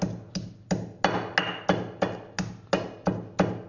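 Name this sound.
mortar and pestle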